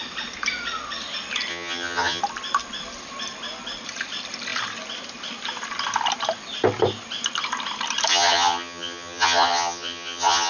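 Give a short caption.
Grated coconut being squeezed by hand in water to wring out coconut milk: liquid splashing and dripping into a bowl in several short bursts.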